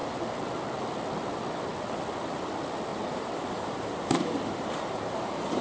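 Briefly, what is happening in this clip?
A tennis racket striking the ball on a serve.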